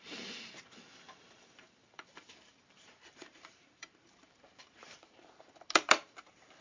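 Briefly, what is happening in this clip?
Hands and a small screwdriver working on the wiring terminals of an electric cake-maker.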